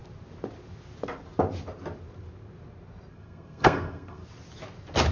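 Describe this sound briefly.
Someone working at a door: clicks and rattles of the handle and lock.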